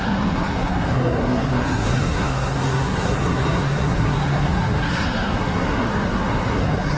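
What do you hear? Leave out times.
Audi S3 (8Y) with its turbocharged 2.0-litre four-cylinder cruising along a road, heard from a low outside mount: wind and tyre noise with a steady low engine drone that comes and goes.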